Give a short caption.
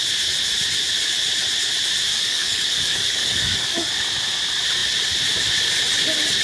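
Steady, high-pitched, unbroken drone of an outdoor insect chorus.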